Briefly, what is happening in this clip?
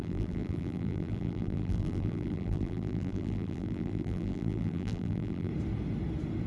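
Cabin noise of a Boeing 737-800 taxiing, heard from a seat over the wing: a steady low rumble of the engines at low thrust and the wheels rolling on the taxiway.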